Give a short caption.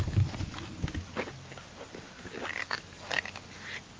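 A hand and a pink grooming brush rubbing over a cat's fur close to the microphone.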